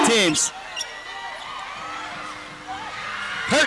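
Basketball game broadcast audio: arena crowd noise and a commentator's voice stop abruptly about half a second in. Faint court sounds follow, then a short, sharp burst near the end.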